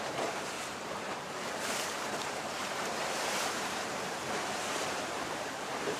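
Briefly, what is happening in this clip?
Ocean swell washing and splashing against sea rocks around a small open boat, with wind on the microphone.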